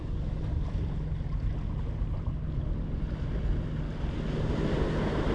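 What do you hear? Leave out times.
Small waves breaking and washing up a sandy beach, with wind buffeting the microphone.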